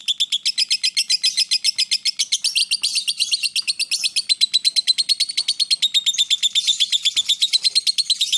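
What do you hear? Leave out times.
Lovebird singing a long 'ngekek'.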